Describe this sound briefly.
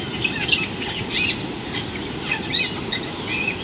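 Small birds chirping and calling in quick, short notes, many overlapping into a dense chorus, over a steady low background noise.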